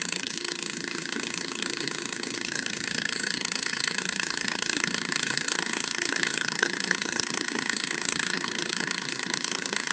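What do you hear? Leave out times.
Briggs & Stratton engine of a late-1960s Snapper rear-engine riding mower running steadily.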